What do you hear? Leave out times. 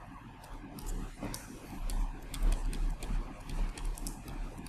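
Stylus tapping and scratching on a tablet screen while handwriting, a run of quick, irregular light clicks.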